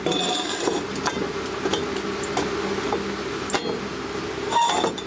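Small metallic clinks and clicks of screws and a circuit board being handled on a workbench, with a few short ringing clinks spread through, the loudest near the end, over a steady low hum.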